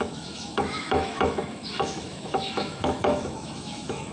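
Metal parts and hand tools clinking and clicking, about a dozen sharp knocks at uneven intervals, some with a brief ringing tone.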